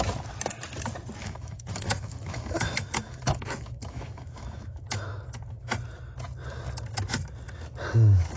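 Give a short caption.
Scattered light clicks, taps and jingling rattles from hands fitting a plastic brake pedal switch and a small spring clamp under a pickup's dashboard, over a steady low hum.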